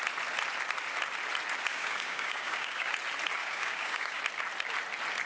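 Audience applauding steadily, the dense clatter of many hands clapping at an even level.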